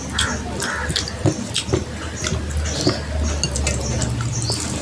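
Wet squelching of rice and chicken curry being mixed and picked up by hand, with a series of short sharp clicks of fingers against the plates.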